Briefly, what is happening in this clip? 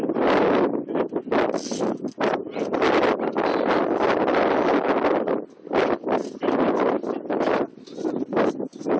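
Wind buffeting the phone's microphone in loud, uneven gusts that briefly drop away a few times.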